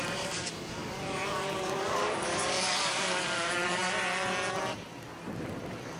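Several 125 cc two-stroke racing kart engines (shifter and Rotax DD2 karts) buzzing at high revs on track, their pitch rising and falling as they brake and accelerate through the corners. The sound dips briefly a little over four and a half seconds in.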